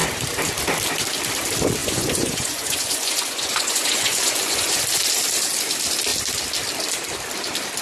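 Heavy rain falling: a steady hiss with many close drips and splashes.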